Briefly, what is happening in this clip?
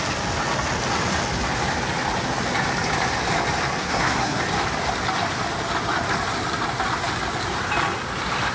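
Claas Lexion 780 TerraTrac combine harvester running under load while harvesting grain maize with its corn header: a loud, steady din of engine, threshing and crop intake.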